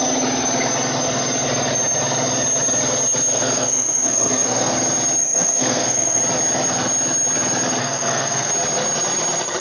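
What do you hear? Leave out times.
Large V-type marine diesel engine running steadily on a test stand, with a loud high-pitched whine over the engine note that creeps slowly up in pitch.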